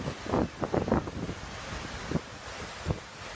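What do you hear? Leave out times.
Ocean surf breaking and washing up a sandy beach, a steady rushing wash.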